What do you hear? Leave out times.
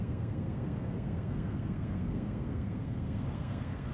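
Freight train of high-sided open coal wagons rolling past at close range: a steady heavy rumble of wheels on rail.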